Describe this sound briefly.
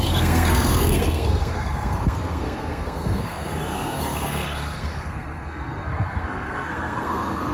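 Road traffic.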